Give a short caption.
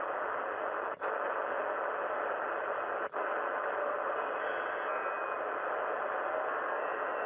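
ATS25X1 shortwave receiver's speaker hissing with 20-metre band noise in USB (single-sideband) mode as the receiver is tuned up the band.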